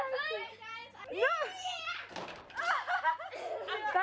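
Children's high-pitched shrieks and laughter, with excited calls from adults, overlapping and never pausing. A short rush of noise comes about halfway through.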